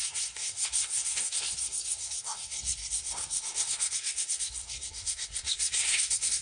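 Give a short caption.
Sandpaper being rubbed by hand over the painted steel frame of a mini bike, sanding through the old coats of paint with quick back-and-forth strokes.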